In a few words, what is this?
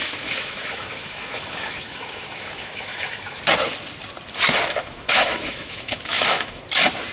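tool strikes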